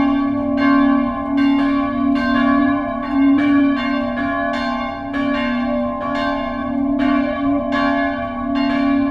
vianden, trinitarier church, bells
At the bellroof - a second recording of the same church bells - this time with OKM headphone microphones.
Vianden, Trinitarier-Kirche, Glocken
Im Glockendach der Kirche. Das Klicken des elektrischen Schalters, dann die Glocken der Trinitarier-Kirche.
Vianden, église de la Sainte-Trinité, cloches
A l’intérieur du clocher de l’église. Le cliquetis du panneau de contrôle électrique puis les cloches de l’église de la Sainte-Trin
Project - Klangraum Our - topographic field recordings, sound objects and social ambiences
Vianden, Luxembourg, 9 August 2011, 15:59